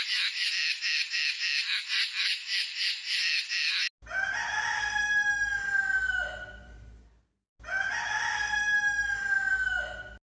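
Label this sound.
rooster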